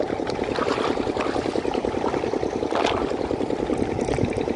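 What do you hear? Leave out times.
Shallow seawater washing and trickling at the shoreline, a steady wash with a few soft clicks scattered through it.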